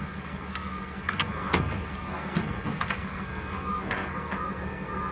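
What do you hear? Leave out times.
Metal service-body drawers being pulled out and handled, with repeated clicks and clunks from their slides and latches.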